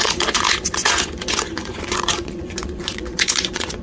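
Wrapper of a 2022 Donruss baseball card pack crinkling in short, irregular crackles as it is handled and torn open by hand.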